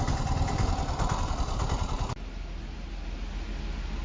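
Yamaha R15 sport motorcycle's engine running at low speed with wind noise. About two seconds in it cuts off suddenly to a quieter steady low drone from a houseboat under way, with wind on the microphone.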